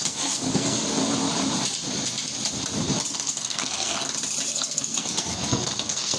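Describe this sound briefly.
Antweight combat robots fighting: a drum spinner and a vertical spinner with their weapon motors whining at a steady high pitch.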